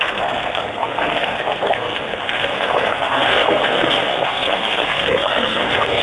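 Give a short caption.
Wet mud and water sloshing and trickling as a baby elephant wallows in a mud hole, a constant fine crackle with a few louder swells, with birds calling.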